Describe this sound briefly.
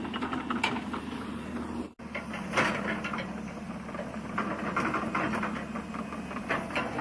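Tracked hydraulic excavator's diesel engine running steadily, with repeated metallic clanks and rattles from its bucket scraping dirt and its steel tracks as it moves.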